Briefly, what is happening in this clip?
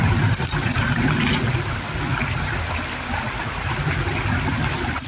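Two dogs, a golden retriever and a Groenendael, play-wrestling in snow: faint metallic jingling from their collar and harness hardware and scuffling in the snow.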